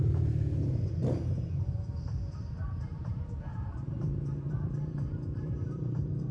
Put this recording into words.
british motorcycle grand prix 2022 ... moto three free practice three ... bridge on wellington straight ... dpa 4060s clipped to bag to zoom h5 ... plus disco ...